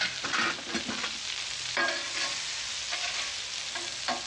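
Butter sizzling on a hot steel flat-top griddle, a steady hiss, with a metal spatula scraping and tapping across the plate a few times as it spreads the melted butter.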